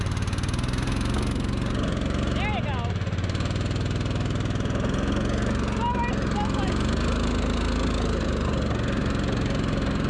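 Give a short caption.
Argo amphibious ATV engine running steadily under load as the vehicle works slowly along a rough trail.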